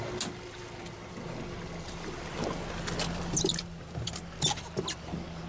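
Boat engine idling with a steady low hum, with a few short sharp clicks and knocks from about three and a half to five seconds in.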